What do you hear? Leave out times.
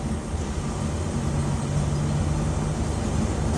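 Vehicle engine running with steady road noise, heard from inside the cabin while driving.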